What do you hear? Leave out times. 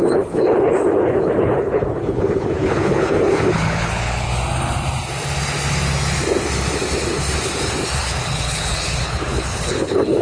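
Orion VI city bus driving past close by and pulling away.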